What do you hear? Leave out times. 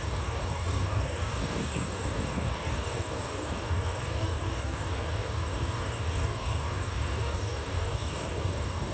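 Sikorsky S-64 Skycrane heavy-lift helicopter running on the ground, its turbines and turning rotor making a steady low beat under a constant whine.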